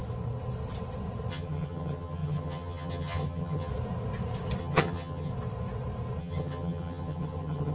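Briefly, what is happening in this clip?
A wooden spoon stirring onion soup in an enamelled cast-iron pot.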